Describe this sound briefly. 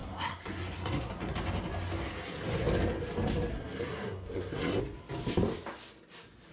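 Old ceiling-mounted bathroom exhaust fan being worked free of its clips and pulled from the ceiling opening.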